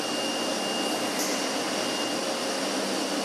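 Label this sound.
manure separator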